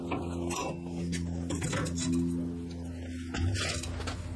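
Scattered light clicks and taps of marking-out tools, a combination square and a marker, against a steel flat bar held in a bench vise. Under them runs a steady low hum.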